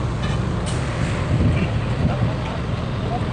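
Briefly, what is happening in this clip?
Steady low diesel drone of a truck driving slowly up the ramp onto a roll-on/roll-off ferry's car deck, with distant voices calling now and then and a few sharp knocks.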